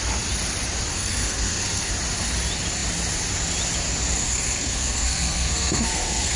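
Steady outdoor background: an even, high hiss over a low rumble, with two faint clicks near the end.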